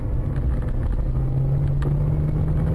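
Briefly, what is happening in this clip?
Vehicle engine and heavy low road rumble recorded by a dash camera.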